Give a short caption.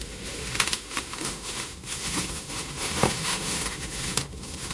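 Plastic parcel wrapping and packing tape being scored with a small blade and pulled open by hand.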